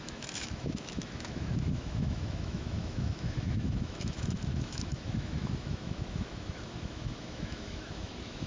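Wind buffeting the microphone: an uneven low rumble that swells about half a second in and eases off near the end, with a few faint clicks.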